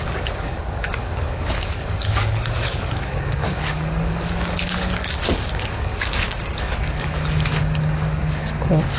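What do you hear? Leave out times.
Scattered footsteps and small knocks from people walking about in the dark, over a low steady hum.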